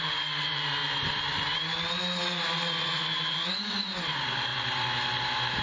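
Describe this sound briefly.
Multirotor hexacopter's brushless motors and propellers whining in flight, heard close up from the frame. The pitch rises and falls briefly several times as the motors change speed, and a low rushing rumble comes and goes.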